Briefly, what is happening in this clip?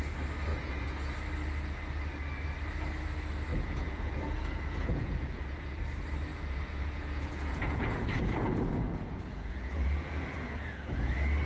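A heavy diesel engine runs steadily as a container is handled onto a rail flat wagon.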